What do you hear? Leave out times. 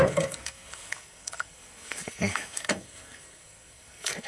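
Several separate knocks and clunks of a long gun being handled and set down in a pickup truck's bed.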